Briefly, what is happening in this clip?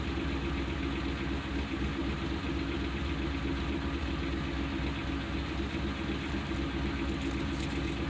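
Car engine idling steadily, heard from underneath the car close to the exhaust pipe.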